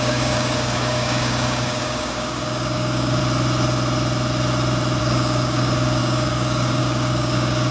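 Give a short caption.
Fire engine's engine running steadily, a deep hum with a thin steady whine over it.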